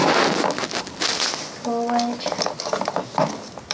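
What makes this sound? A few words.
loom bands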